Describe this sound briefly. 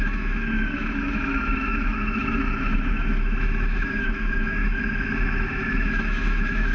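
Motorcycle engine running steadily at highway speed, with heavy wind rumble on the camera microphone.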